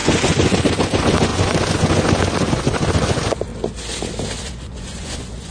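An air-filled, tied plastic bag of seasoned cucumber being shaken hard to mix it, a dense rapid crinkling that stops abruptly about three and a half seconds in. After that come quieter rustles and a few small clicks as the bag is handled.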